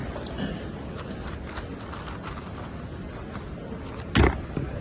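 Megaminx puzzle being turned fast, a steady stream of light plastic clicks. About four seconds in, a single loud thump as the solve ends, the puzzle is set down and the timer is stopped.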